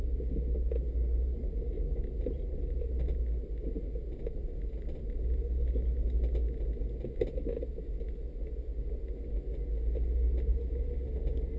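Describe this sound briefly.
Mercedes G500's V8 and running gear rumbling steadily as the vehicle drives along a rough off-road track, with a few short knocks and rattles.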